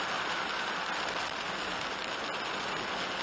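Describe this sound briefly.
Steady rain hitting a moving kei van's windshield and body, mixed with the hiss of tyres on the wet road, heard from inside the cabin.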